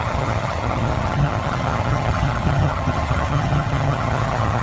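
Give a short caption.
Diesel locomotive idling at a standstill, a steady engine drone, with wind buffeting the microphone in low, uneven thumps.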